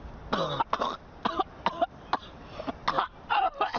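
A young man coughing hard over and over, about eight short harsh coughs in four seconds, some trailing off with a falling, strained voice.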